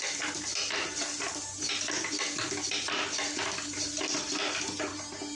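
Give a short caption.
Small humanoid servo robot moving: rapid, irregular clicking and clattering of its plastic parts and feet on the board, over a faint steady servo hum.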